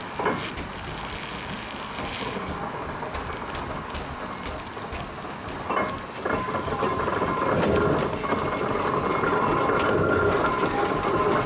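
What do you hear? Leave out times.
Fowler steam roller running past close by.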